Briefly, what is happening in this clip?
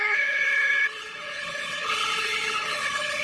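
German two-tone fire-brigade sirens (Martinshorn) on several vehicles driving past.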